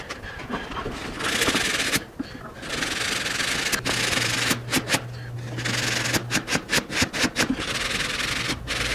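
Damp sponge rubbing back and forth over the papery fabric of a cellular blackout blind, scrubbing off a dirt smudge, in strokes with short pauses between them. Scattered light clicks come in the middle seconds.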